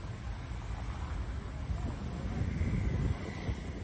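Low rumble of a vehicle driving along a muddy street, swelling louder about two and a half seconds in, with voices faintly behind it.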